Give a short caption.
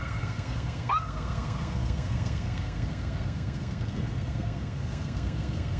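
A column of police motorcycles rolling past at low speed, their engines a steady low rumble.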